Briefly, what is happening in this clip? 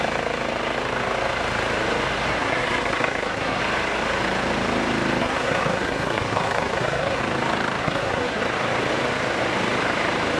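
Eurocopter EC135 air-rescue helicopter lifting off and climbing away overhead: its twin turbines and rotors run steadily and loudly, with a steady high whine over the rotor noise.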